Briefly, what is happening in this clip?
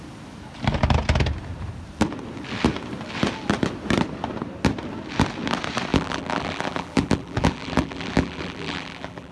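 Fireworks display.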